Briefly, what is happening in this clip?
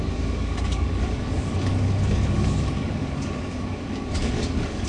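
Tour coach heard from inside the cabin while driving: a steady low engine and road rumble, with occasional sharp clicks and rattles.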